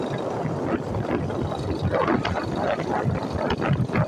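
Wind buffeting the microphone over the steady road and engine rumble of a moving vehicle, rising and falling in gusts.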